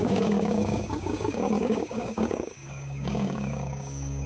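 Lions growling in a fight for about three and a half seconds, then a low steady droning tone takes over.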